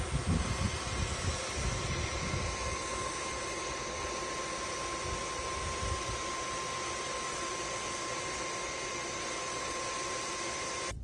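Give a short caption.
Hair dryer on its lowest setting blowing air up the PVC pipe into the charcoal forge: a steady rushing hum with a thin whine.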